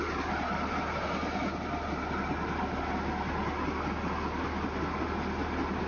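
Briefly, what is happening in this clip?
Gill paddy thresher running under load, driven by a Massey Ferguson 241 DI tractor's diesel engine, threshing rice: a loud, steady mechanical din over a low engine hum.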